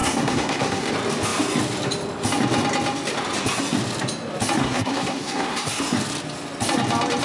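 A 10-head micro multihead weigher and vertical form-fill-seal sachet packing machine running, with dense clinking and clattering of its working parts. The clatter eases briefly about every two seconds and then picks up again, in a steady repeating cycle.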